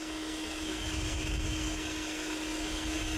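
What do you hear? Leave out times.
Electric stand mixer running steadily, its beaters whirring through butter-and-egg cake batter.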